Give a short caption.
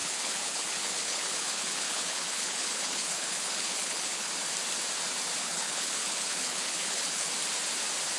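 Steady, even hiss of falling and running water, unchanging throughout.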